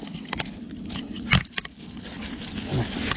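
Leashed hounds and people moving over dry leaf litter: scattered crackling and rustling of leaves and twigs, with one louder knock about one and a half seconds in.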